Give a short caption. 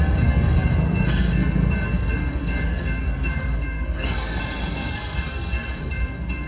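Train passing.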